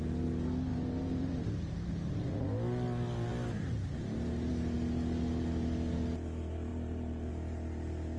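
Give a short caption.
ATV engine running while the machine wades through deep floodwater.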